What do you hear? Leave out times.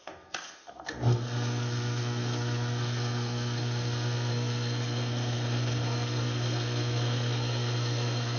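South Bend metal lathe starting up after a few clicks and knocks.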